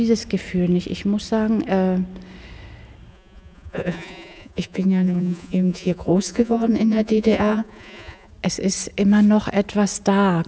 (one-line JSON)
{"title": "lenzen - frau heißler in der katharinenkirche", "date": "2009-08-08 21:12:00", "description": "Produktion: Deutschlandradio Kultur/Norddeutscher Rundfunk 2009", "latitude": "53.09", "longitude": "11.48", "altitude": "21", "timezone": "Europe/Berlin"}